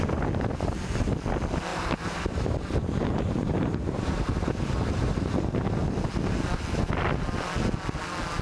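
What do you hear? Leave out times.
Multirotor drone's motors and propellers buzzing, heard close up from a camera mounted on the drone itself. The drone lifts off from the ground and hovers, and the pitch wavers as the motors adjust. Wind buffets the microphone.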